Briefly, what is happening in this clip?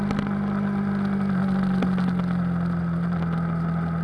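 Yamaha R3's 321 cc parallel-twin engine pulling steadily at road speed, heard from the rider's seat.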